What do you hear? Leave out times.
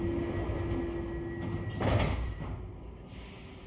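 Paris Métro MP14 train at a platform: a steady door-warning tone sounds.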